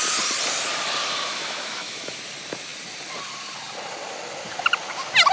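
Inflatable liferaft being fired off: gas from its cylinder rushes into the tubes with a loud hiss that eases off over the first two seconds and then goes on more quietly. A few short, high squeaks come about five seconds in.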